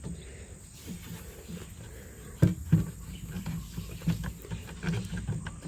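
Wooden cage framing being handled and wedged into place: a few short wooden knocks, two about two and a half seconds in and another near the end, over a low rumble.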